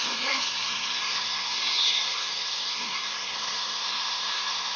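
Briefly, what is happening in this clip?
Hair dryer running steadily, blowing warm air to dry a Persian cat's coat after its bath, with a constant whine over the rush of air.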